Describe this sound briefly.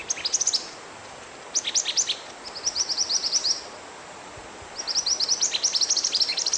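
Bird-lure recording of minivet calls.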